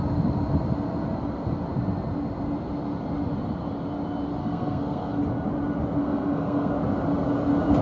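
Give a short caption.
Karlsruhe light-rail trams on street track. A Vossloh Citylink (NET 2012) tram moves away.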